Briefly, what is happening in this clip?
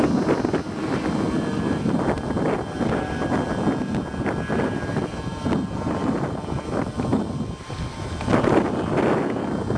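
Engine of a radio-controlled model airplane flying overhead.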